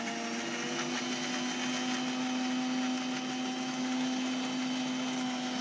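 Electric mixer-grinder running steadily at one pitch, grinding a wet load of peeled tomatoes, garlic, onion and spices into a chutney.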